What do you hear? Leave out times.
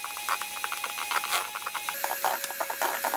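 Electric hand mixer running, its beaters whirring through thick pumpkin and egg-yolk cake batter in a stainless steel bowl with a regular clatter.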